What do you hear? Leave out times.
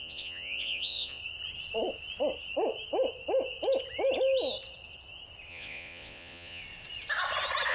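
Wild turkey gobbling: a run of about seven quick notes.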